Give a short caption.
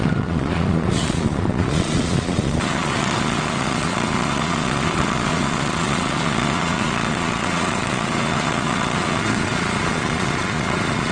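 Heavy diesel truck engines running, a continuous drone that shifts at each cut.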